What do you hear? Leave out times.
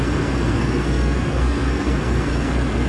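Diesel semi truck idling with container-crane machinery running at a port.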